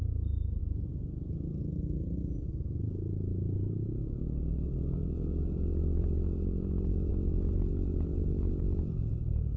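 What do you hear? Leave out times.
Yamaha Aerox 155 scooter's single-cylinder 155 cc four-stroke engine running at low road speed.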